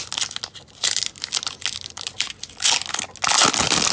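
Foil trading-card pack being torn open and crinkled in the hands: a run of irregular crackles and rips, loudest about three seconds in and again shortly after.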